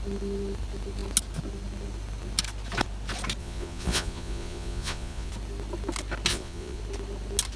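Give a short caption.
Scattered small sharp clicks and taps as a soldering iron tip and fingers work over a small LED-bulb driver circuit board, resoldering its joints. A faint low hum comes and goes underneath.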